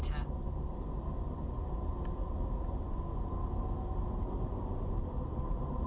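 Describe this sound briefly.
Car cabin road noise from a moving car: a steady low rumble of engine and tyres, with a faint hum whose pitch drifts slowly.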